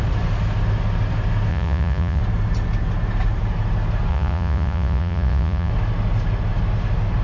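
Caterpillar C15 diesel engine of a Kenworth T800 semi-truck running steadily at low revs, a deep even hum heard from inside the cab.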